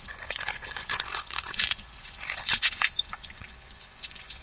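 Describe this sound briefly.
Thin metal spatula scraping and picking dampened, stuck pastedown paper off the cloth turn-ins of a book cover board: scattered short scrapes and ticks with quiet gaps between, during the removal of stubborn paper remnants before the case is rebuilt.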